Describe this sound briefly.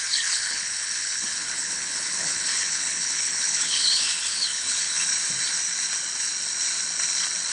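Surgical suction tip hissing steadily in the mouth while a dental implant handpiece whines as it drills the implant site in the upper jaw.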